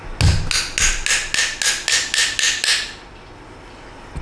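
A small hammer tapping a screwdriver to knock a ball bearing out of a ZMX brushless drone motor: about ten quick taps, roughly four a second, each with a metallic ring. The tapping stops about three seconds in.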